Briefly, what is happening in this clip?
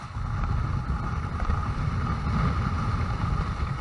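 Snowboard sliding and carving over machine-groomed man-made snow, heard from a camera mounted on the board's nose.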